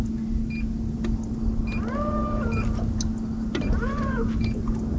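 Bow-mounted electric trolling motor running with a steady hum, under a low rumble of wind on the microphone. Two short pitched calls, each rising then falling, come about two seconds in and again about four seconds in.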